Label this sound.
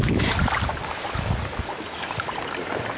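wading water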